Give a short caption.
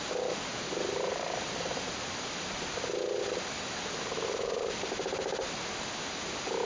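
Male common frogs calling at spawning time.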